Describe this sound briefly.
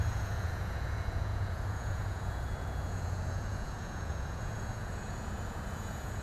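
Electric coaxial RC helicopter (eSky Big Lama) flying.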